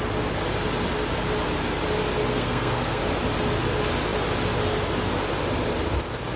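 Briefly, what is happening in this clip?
Steady hiss with a low hum of room noise, no voices.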